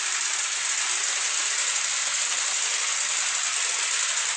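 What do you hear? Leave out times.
N-gauge model train (KATO DF200 locomotive with Nanatsuboshi coaches) running along its track.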